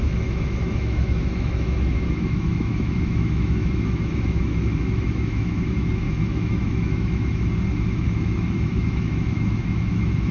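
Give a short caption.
Steady cabin noise of a Boeing 777-300ER airliner in flight: an even low rumble of engines and airflow, with a faint thin high tone running through it.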